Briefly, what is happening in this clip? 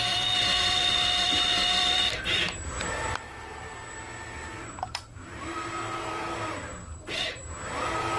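FreeJet 330TX Plus direct-to-garment printer running its motors by itself.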